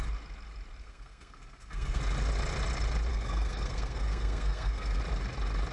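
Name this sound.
aircraft engine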